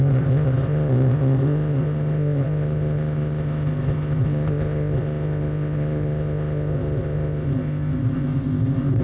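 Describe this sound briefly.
Cessna 210 Centurion's Continental flat-six engine and propeller droning steadily in the cabin during the climb.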